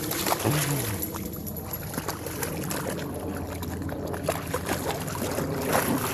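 Shallow water splashing and sloshing as a young German Shepherd paws at it and dips its muzzle in.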